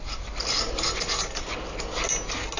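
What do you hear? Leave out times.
Scattered light metal clicks and scrapes as a bolt and nut are fitted through the two-part clamp clips that hold a chainwheel to a valve gearbox handwheel.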